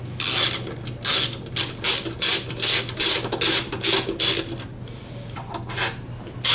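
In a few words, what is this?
ratchet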